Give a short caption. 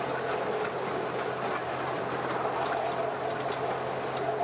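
Miniature railway locomotive and its carriage running at an even speed, a steady hum and rumble of the train and its wheels on the track.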